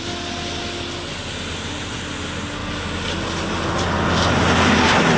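A high-pressure water jet spraying against a truck's cab, with a steady machine hum underneath. The spray grows louder a few seconds in, then cuts off suddenly near the end.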